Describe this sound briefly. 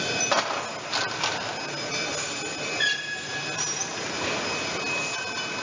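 Semi-automatic bottle unboxing machine running, its conveyor and bottle tables making a steady mechanical noise with thin, high squealing tones.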